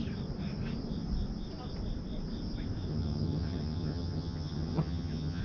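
Insects chirring in the trees: a steady high drone with a pulsing call that repeats about three times a second. A single sharp click comes about four and a half seconds in.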